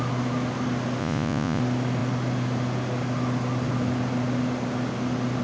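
Hitachi AT-100 electric multiple unit humming steadily, a fan-like rushing noise over a low, unchanging hum.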